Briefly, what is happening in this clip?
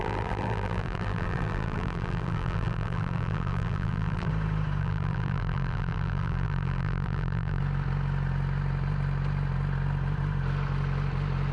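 Yamaha R6 inline-four sport-bike engine running smoothly on the road.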